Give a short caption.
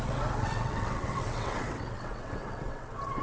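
TVS Apache RTR 160's single-cylinder engine running steadily at low speed, heard from on the bike, with road and wind noise as it rides over a rough, broken stone-paved dirt track. A few short, faint high tones come through now and then.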